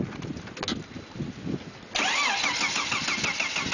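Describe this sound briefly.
Starter motor cranking a 1999 Volvo V70's 2.4-litre non-turbo five-cylinder engine on a cold start.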